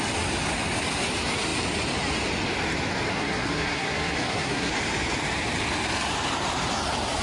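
Atlantic surf washing over rocky ledges in a steady roar of breaking waves, with wind rumbling on the microphone. A brief thump comes at the very end.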